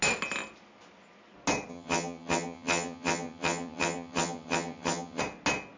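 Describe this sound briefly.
Cross pein hammer striking a hot steel leaf on an anvil, texturing its veins.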